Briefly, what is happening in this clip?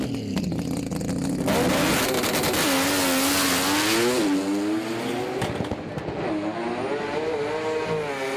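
Mazda 20B three-rotor rotary engines revving hard and accelerating.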